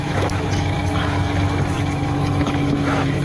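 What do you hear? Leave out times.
Boat's outboard motor running steadily at trolling speed, a low even hum.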